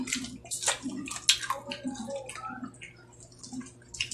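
Close-miked eating: people chewing rice and dried fish eaten by hand, with wet mouth smacks in a quick, irregular series of clicks, busiest in the first couple of seconds.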